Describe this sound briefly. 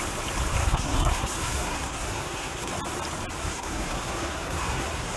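Wind gusting over a trail camera's microphone.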